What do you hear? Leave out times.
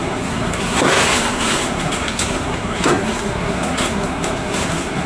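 A plastic bag of potting soil handled over a pot.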